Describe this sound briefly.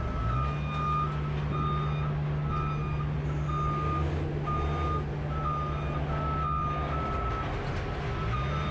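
Platform lift moving, its motion alarm giving a steady repeating beep over a running engine.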